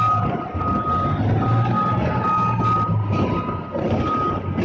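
Reversing alarm of a large mining haul dump truck beeping steadily, about twice a second, over the low running of its diesel engine: the truck is backing up to tip ore into the crusher.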